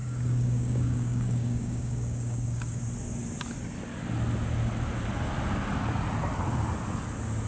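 Steady low hum of road traffic, with a vehicle passing in a broad swell of noise from about four and a half to six and a half seconds in.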